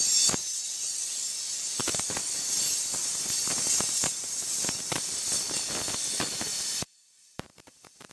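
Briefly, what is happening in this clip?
Freight train cars rolling past.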